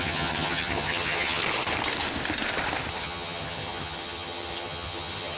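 Mountain bike tyres landing off a jump and rolling over loose dirt: a crunching hiss for about two seconds, fading to a fainter steady hiss.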